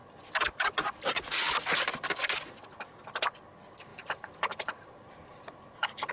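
A metal spatula clinking and scraping against a stainless steel pan for about two seconds, followed by scattered light clicks and taps.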